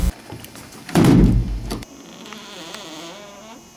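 A single heavy thunk about a second in, fading away over most of a second, followed by faint room tone.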